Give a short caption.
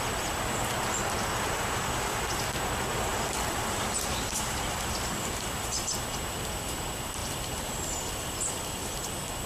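Sparrows pecking at birdseed and peanuts on a wooden picnic table: scattered light clicks and taps.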